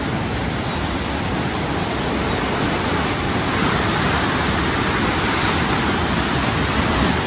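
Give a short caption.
Koshi River in flood rushing through the open sluice gates of the Koshi Barrage: a steady, even rush of fast-flowing water.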